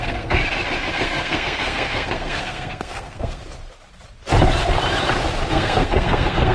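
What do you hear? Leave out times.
RC monster truck driving over a trail of dry leaves, its motor and drivetrain whining steadily under the noise of the tyres on the leaves.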